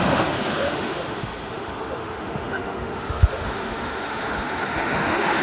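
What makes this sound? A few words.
ocean waves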